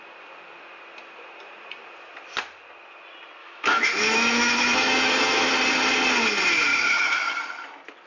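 Electric mixer grinder with a steel jar blending a smoothie: the motor switches on about three and a half seconds in, runs loud and steady for about three seconds, then winds down with a falling pitch. A short knock comes before it starts and another after it stops.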